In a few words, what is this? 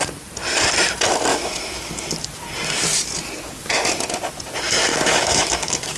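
drawing on paper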